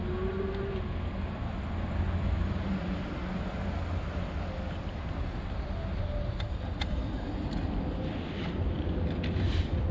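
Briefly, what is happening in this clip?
Low wind rumble on the microphone and road noise from a scooter rolling along a city street.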